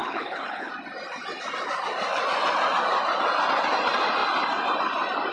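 Freight cars of a passing manifest train rolling by: the steady noise of steel wheels on rail, dipping briefly about a second in.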